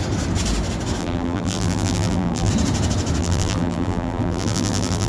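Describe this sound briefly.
A hardened liquid-plastic repair patch on a broken plastic part being rasped down by hand.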